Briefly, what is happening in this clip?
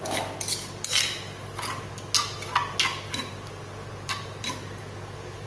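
Metal spoon clinking and scraping against a stone mortar as a chilli-and-lime seafood dipping sauce is stirred.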